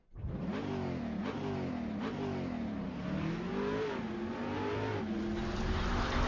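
A car engine accelerating hard, its pitch climbing and dropping back several times, then holding steady near the end.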